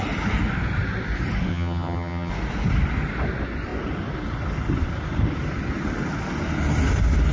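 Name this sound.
wind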